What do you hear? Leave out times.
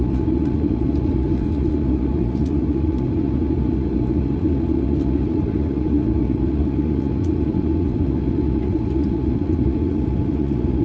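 Boeing 737-900's CFM56 jet engines running at taxi power, heard inside the cabin as a steady, even rumble with a thin steady whine above it.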